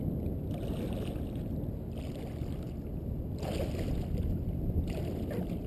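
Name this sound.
water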